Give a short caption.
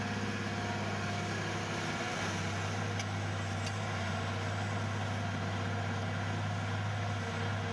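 Caterpillar 345B long-reach excavator's diesel engine running steadily as the machine digs and swings, with a mid-pitched hydraulic whine that comes and goes.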